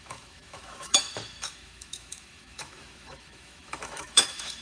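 Light metal clicks and clinks as the threaded poppet cap is worked off the end of an MWD pulser's lower end by hand. Two sharper, ringing clinks stand out, one about a second in and one near the end.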